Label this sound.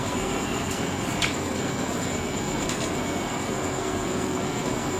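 machine noise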